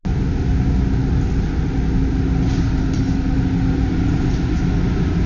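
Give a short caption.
Steady low rumble of the open deck of an aircraft carrier underway at sea, with a faint steady hum. It starts suddenly just after the opening and carries a few faint ticks; no gunfire.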